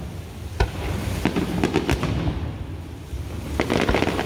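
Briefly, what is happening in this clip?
Aerial fireworks shells bursting in quick succession.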